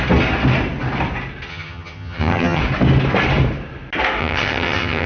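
Shop engine hoist being rolled on its casters across a concrete floor, with metal rattling and clanking as the engine and transmission hanging from it are pulled clear of the truck's frame, in three spells of movement.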